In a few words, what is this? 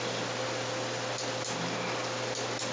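computer clicks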